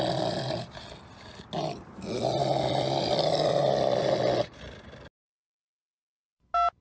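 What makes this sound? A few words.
telephone keypad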